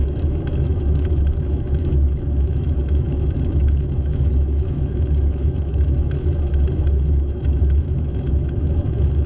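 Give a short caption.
Steady low drone of riding noise from a moving two-wheeler, with a constant hum and wind on the microphone.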